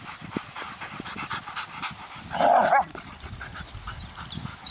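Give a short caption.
Two dogs, a young Airedale terrier and a larger brown dog, playing: scuffling and panting.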